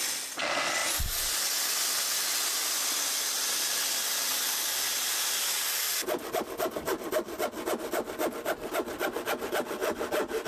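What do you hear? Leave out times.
Knocks, scrapes and clatter of workshop units being shifted about.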